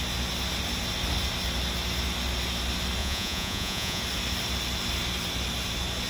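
Steam locomotive standing with steam up while it takes on water from a fire hose: a steady hiss with a low hum and rumble underneath.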